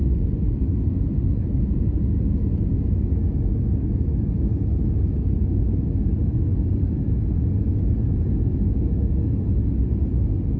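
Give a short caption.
Airbus A320 cabin noise on approach to landing: the steady, loud, low rumble of the CFM56 turbofan engines and rushing airflow, heard from a window seat beside the engine.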